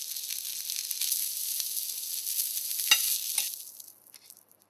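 Venison loin sizzling as it sears in hot oil in a black frying pan. About three seconds in, two sharp metal clicks as it is lifted out with tongs, and the sizzling fades away.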